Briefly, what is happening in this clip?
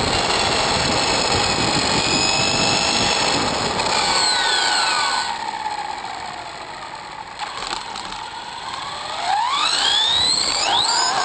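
Axial Exo RC buggy's Tekin 4600 four-pole brushless motor whining, its pitch sweeping up and down as the throttle is punched and released. Under it runs a rumble from the tyres and drivetrain on rough asphalt and concrete.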